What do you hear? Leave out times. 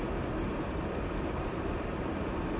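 Heavy wheeled snow-clearing machine's engine running steadily as it plows snow along the street: a continuous low, rumbling engine noise.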